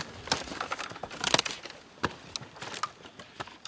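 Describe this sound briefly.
Footsteps over deadfall: boots stepping on fallen logs and dry sticks that crack and snap underfoot in an irregular patter.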